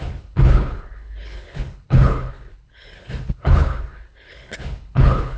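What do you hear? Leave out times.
Jumping squats in trainers on an exercise mat over a wooden floor.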